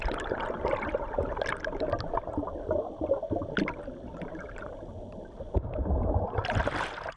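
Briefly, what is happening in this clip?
Churning whitewater with gurgling, rushing and splashing around a kayak-mounted camera that goes under the aerated water.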